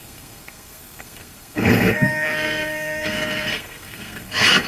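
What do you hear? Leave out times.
Radio-control servos inside a 1/12-scale Nonsuch 30 model sailboat whirring.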